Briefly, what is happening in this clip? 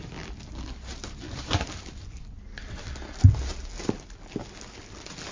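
Clear plastic shrink-wrap being pulled off a packaged bag, crinkling and crackling in many small bursts.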